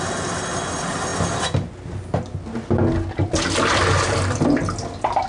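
Tap water running through a hose into a film developing tank, a steady rush that drops away sharply about one and a half seconds in. After that come a few hollow knocks from the tank being handled in the sink, the loudest about a second later, and a brief splash of water.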